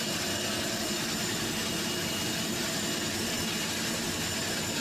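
Steady rumble and hiss inside the cab of an SNCF 141 R steam locomotive rolling along while its air brakes are applied.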